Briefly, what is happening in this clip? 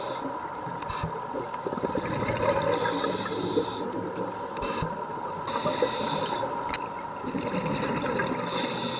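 Scuba diver breathing through a regulator underwater.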